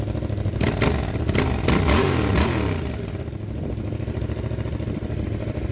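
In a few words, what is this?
motorcycle engine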